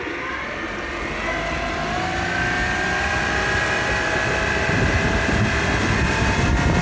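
Stealth E40 40 hp all-electric outboard motor whining as the boat accelerates, the whine climbing slowly in pitch and growing louder. Rushing water and wind buffeting on the microphone build from about halfway in.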